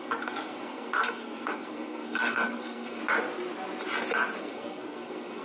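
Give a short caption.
Metal spoon clinking and scraping against aluminium idli-stand plates as steamed idlis are scooped out of the moulds, with the plates knocking together. The clinks come irregularly.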